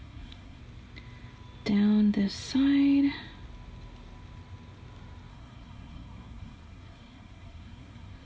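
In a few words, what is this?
voice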